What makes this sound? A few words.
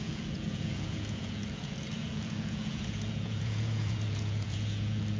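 motor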